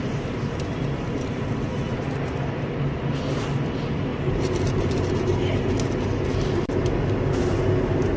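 Steady low hum and rumble of running machinery, a little louder from about halfway through, with faint scattered ticks.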